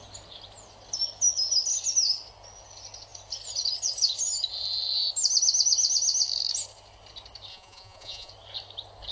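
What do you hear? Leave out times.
A songbird singing in long phrases of varied high chirps and fast trills of rapidly repeated notes, with short pauses between phrases.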